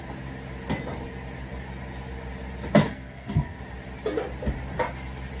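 A few knocks and clunks of household items being handled and set down on top of a clothes dryer, the sharpest about three seconds in, over a steady low hum.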